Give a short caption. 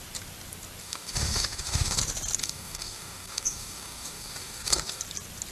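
Swift parrots bathing in a shallow pond.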